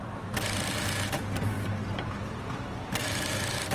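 JUKI computer-controlled button-sewing machine with a BME-518 vibrating-bowl button feeder, running two short sewing cycles of about a second each, one about half a second in and one about three seconds in. Each cycle starts with a click, over a steady low machine hum.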